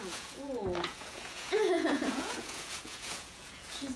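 Wordless excited vocal exclamations from women, short pitched sounds that bend up and down, the loudest about halfway in, over light rustling of tissue paper pulled from a gift bag.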